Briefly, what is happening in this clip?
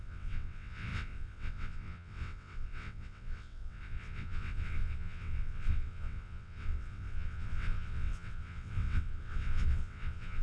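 Mountain bike riding fast down a rough forest trail: a constant rumble of tyres and wind buffeting the microphone, with frequent rattles and knocks as the bike runs over roots and rocks.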